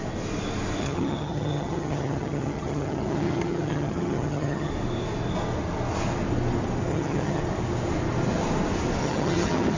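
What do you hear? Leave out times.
1972 Otis traction elevator heard from inside the car.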